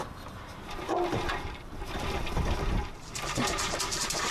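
Loose rust flakes rattling inside a rusted-out stock Mazda Miata NB muffler as it is shaken, a gritty rattle like a maraca. A few knocks, and the rattle grows faster and denser about three seconds in.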